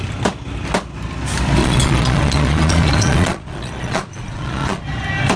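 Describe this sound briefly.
Crown caps being popped off carbonated soda in green glass bottles with a bottle opener, one after another: eight sharp pops, a quick run of three, a pause.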